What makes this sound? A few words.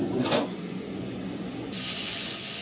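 cutting torch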